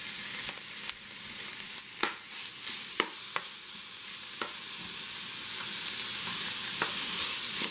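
Chopped bacon sizzling in a hot stainless steel skillet, the hiss growing a little louder, while a plastic slotted spoon stirs it, clicking and scraping against the pan several times.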